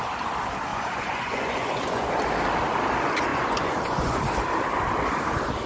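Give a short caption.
Wind buffeting the microphone of a moving bicycle, over steady road and traffic noise.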